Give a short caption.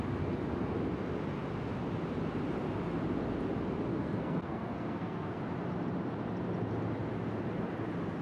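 Steady low rumble of motor vehicles, with engine hums that rise and fade as they pass.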